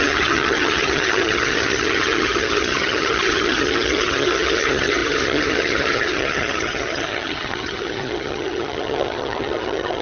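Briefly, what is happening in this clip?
A shallow stream trickling over stones and leaf litter, a steady rush of water.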